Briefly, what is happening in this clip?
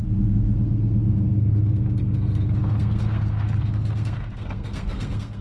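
Repeated metal clanks and knocks as a steel engine hoist is handled onto a utility trailer.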